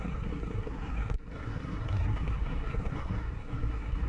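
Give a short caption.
Dirt bike engine running steadily under load while riding a rough trail, with the engine note shifting as the throttle changes.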